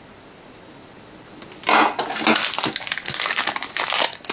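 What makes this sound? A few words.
foil wrapper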